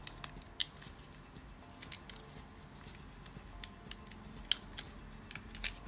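Light, scattered plastic clicks and taps as small parts of a Tamiya Mini 4WD AR chassis are handled and pressed into place, with a few sharper snaps among them.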